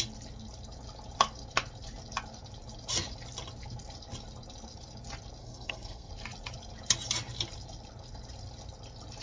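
Mashed pumpkin being scooped into a measuring cup: scattered small clicks and wet drips, over a steady low hum.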